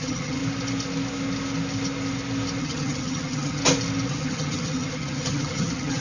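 Steady low mechanical hum, with a sharp click about three seconds in and a short dull thump near the end.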